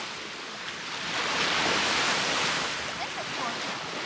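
Small surf washing onto a sandy shore, a steady hiss of breaking water that swells to its loudest about two seconds in, then eases.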